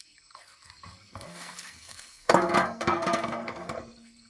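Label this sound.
water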